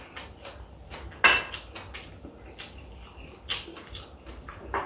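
Metal chopsticks clicking against small ceramic side dishes while someone eats: one sharp clink about one and a half seconds in, then a few lighter taps near the end.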